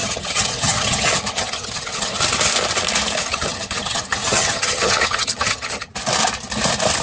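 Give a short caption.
Aluminum foil crinkling as hands fold and crimp it shut around a food packet.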